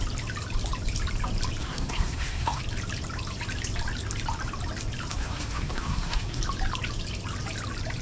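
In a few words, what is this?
dripping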